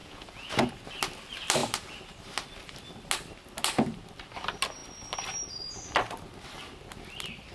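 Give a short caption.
Kitchen knife cutting and knocking on a wooden cutting board while radishes are trimmed.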